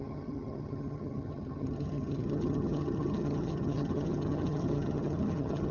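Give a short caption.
Jet airliner engines heard from inside the cabin.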